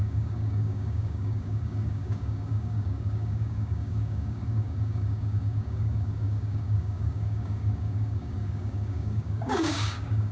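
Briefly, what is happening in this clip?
Steady low machine hum.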